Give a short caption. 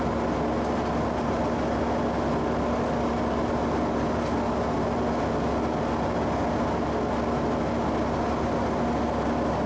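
Diesel engine of a former JNR KiHa 30 series railcar idling, heard inside the driver's cab while the railcar stands still: a steady, unchanging drone.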